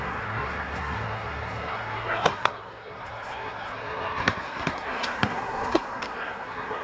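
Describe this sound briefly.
Padded boffer swords striking shields and fighters in sparring.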